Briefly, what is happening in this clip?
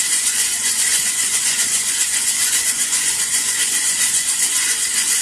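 Small hand-cranked blower whirring steadily as it is turned, forcing air into the fire that heats a bandsaw blade joint for brazing, with the rush of the blown flame.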